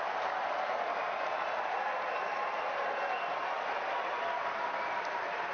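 Large audience applauding steadily, a dense even clapping.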